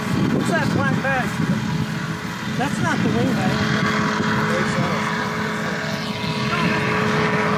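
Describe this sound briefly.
Distant powered parachute's engine and propeller giving a steady drone, with indistinct voices talking over it.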